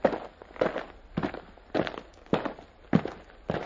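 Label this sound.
footsteps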